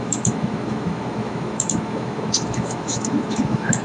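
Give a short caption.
Computer mouse clicking: a handful of faint, sharp clicks, several in quick pairs, over a faint steady hum.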